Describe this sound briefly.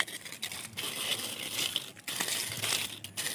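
Dry fallen leaves crackling and crunching as a hand pushes them aside and rakes through crumbly soil, in irregular bursts with short pauses.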